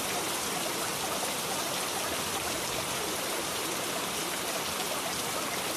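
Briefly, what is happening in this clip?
Steady rain sound: an even, unbroken hiss of falling rain.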